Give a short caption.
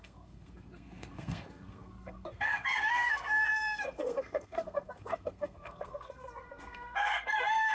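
Gamefowl rooster crowing over and over.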